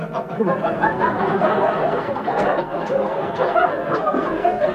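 A live audience laughing together, many voices at once in a steady wash of laughter.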